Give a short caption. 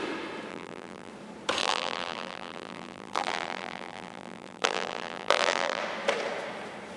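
Six sharp blows land on a karateka's body during a Uechi-ryu conditioning test, his master striking him at irregular intervals, the last three close together. Each blow rings out with a long echo from the hall.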